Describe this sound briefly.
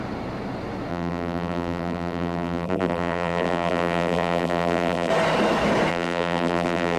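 211 series electric train passing a level crossing.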